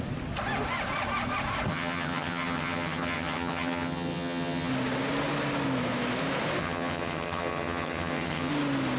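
Off-road SUV engines running in mud and water, their pitch rising and falling as they rev. From about a half to four seconds in, a fast, even mechanical rattling runs over the engine sound.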